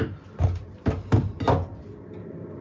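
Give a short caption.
Handling noises from peeling a banpeiyu pomelo by hand.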